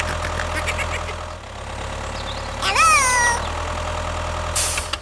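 An engine idling with a steady low hum, and a cat meowing once about two and a half seconds in. A short rush of noise near the end, then the engine sound drops away.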